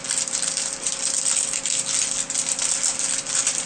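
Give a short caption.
Light crinkling and clicking of a candy wrapper being handled and unwrapped, in many small irregular crackles over a steady low hum.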